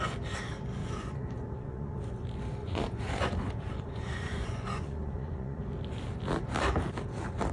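A knife sawing through a crusty French bread loaf on a wooden cutting board, faint scraping back-and-forth strokes in several runs with short pauses between slices.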